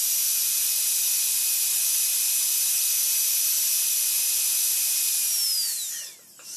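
Dental drill whining at a steady high pitch with a hiss. About five and a half seconds in it winds down and briefly drops away, then spins back up to full speed about a second later.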